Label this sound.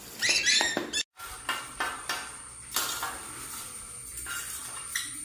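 conure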